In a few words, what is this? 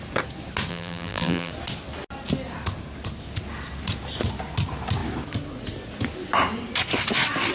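grinding stone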